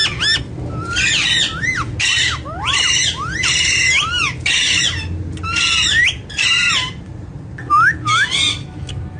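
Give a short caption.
Several Alexandrine parakeets calling to one another: a near-constant run of short, shrill squawks and screeches, mixed with quick rising and falling whistled notes.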